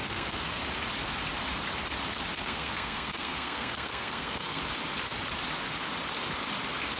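Steady rain falling on wet pavement during a thunderstorm, an even hiss with a few scattered sharp ticks of drops, the loudest two a little past one and a half seconds in.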